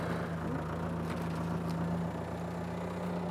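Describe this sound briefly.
Small compact vineyard tractor's engine running steadily at an unchanging speed.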